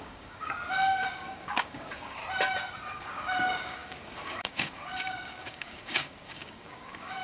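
Chickens calling, a series of short pitched calls repeating irregularly about once a second. Two sharp knocks about four and a half and five and a half seconds in are the loudest sounds.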